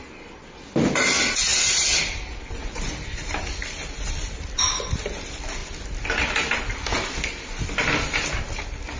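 Brush cutter parts being handled in a cardboard box: hard pieces clattering and plastic wrapping crinkling, with a loud burst of clatter about half a second in, then steady rustling.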